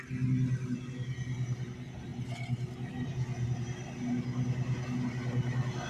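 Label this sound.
riding mower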